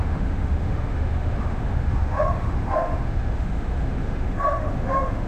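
A dog giving short, high yips and barks: two about two seconds in, then a quicker run of four near the end.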